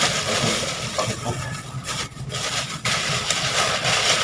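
Rustling and crackling as rice and crackers are handled on a paper food wrapping, in two long stretches with a short break in the middle.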